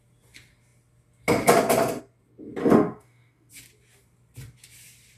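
Handling noise as tools are picked up: a loud rustling clatter about a second in lasting over half a second, a shorter one about two and a half seconds in, then a few faint clicks.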